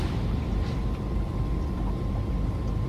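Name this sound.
car wash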